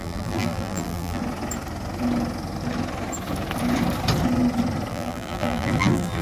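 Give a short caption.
Tractor diesel engine running steadily under load, powering a tractor-drawn wheat straw chopper (bhusa machine) as it cuts stubble and blows the straw into a trolley.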